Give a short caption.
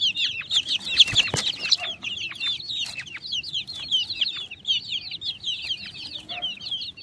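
A crowd of young chicks peeping without pause, a dense run of overlapping high chirps with a few sharp knocks among them.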